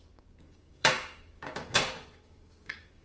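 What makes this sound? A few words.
dishes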